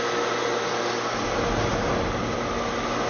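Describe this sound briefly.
Electric-motor-driven centrifugal pump with double mechanical seals running steadily just after start-up.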